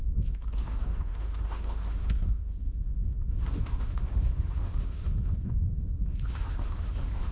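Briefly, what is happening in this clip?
Wind buffeting the microphone over rushing water as a 16-foot skiff runs along the creek, gusting up and down.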